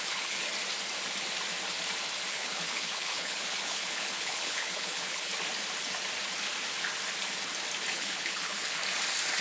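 Steady rain falling, an even hiss with a few faint drip ticks, growing a little louder near the end.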